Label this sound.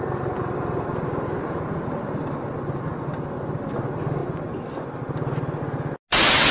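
motorcycle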